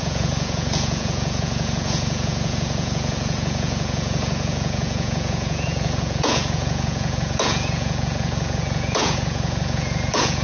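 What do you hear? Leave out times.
A vehicle's engine running steadily.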